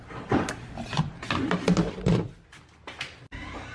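Hard plastic clicking and knocking as a plastic filter wrench is worked against a plastic whole-house filter housing: a dozen or so short sharp clicks, ending in a heavier thump about two seconds in. Near the end a faint steady hiss starts abruptly.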